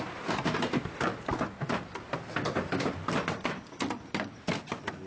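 A child beating out a rhythm with a quick series of sharp percussive hits, unevenly spaced.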